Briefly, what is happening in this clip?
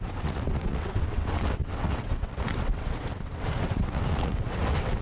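Outdoor noise: wind rumbling on the microphone, mixed with passing street traffic.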